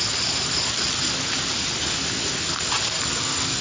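Insects trilling in one steady high tone, with a couple of short clicks a little under three seconds in.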